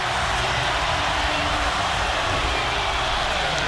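Large stadium crowd cheering a long touchdown run, a steady, unbroken wall of cheering with no single voice standing out.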